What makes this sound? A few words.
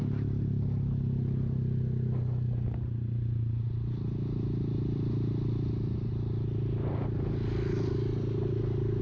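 motorcycle engine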